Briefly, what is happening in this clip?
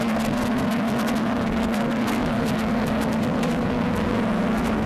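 Loud, steady running of a Suzuki DL650 V-Strom's 645 cc V-twin engine on an off-road trail, its note holding fairly constant, with many small clicks and knocks over it.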